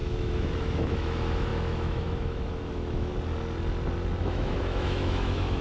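Motorbike engine running steadily on the move, with wind rumbling on the microphone.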